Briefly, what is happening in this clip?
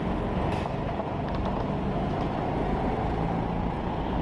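Indoor kart's motor running hard through a race lap heard from on board.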